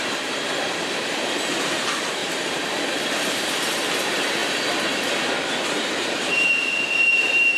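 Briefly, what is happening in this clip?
Freight train rolling past, its cars rumbling over the rails. A high-pitched wheel squeal comes and goes in three spells.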